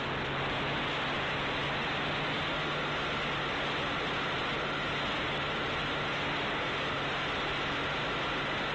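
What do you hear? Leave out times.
Loud, steady engine drone and rushing air from a Wilga aircraft in flight, picked up by an onboard camera.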